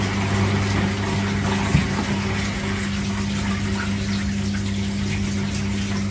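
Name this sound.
washing machine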